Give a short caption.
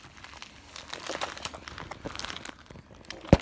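Crinkling and rustling of handling close against the microphone.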